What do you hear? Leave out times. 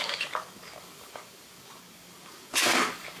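Hands handling a plastic Kinder surprise capsule and its contents.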